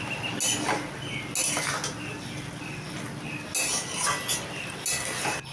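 Flat metal spatula scraping and clinking against a metal kadai while a thick mix of banana flower, potato, prawns and coconut is stirred, in about ten irregular strokes. The stirring stops abruptly about five seconds in.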